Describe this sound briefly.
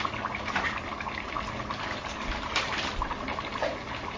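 Pot of water with lasagna noodles boiling steadily, a bubbling hiss.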